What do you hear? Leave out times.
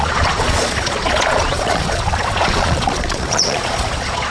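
Wooden paddle dipping into lake water beside a papyrus reed boat, with irregular small splashes, drips and lapping water.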